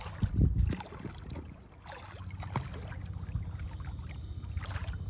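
Water splashing lightly around a swimmer being pulled along by a sea scooter, over a steady low rumble, with a loud buffeting burst about half a second in.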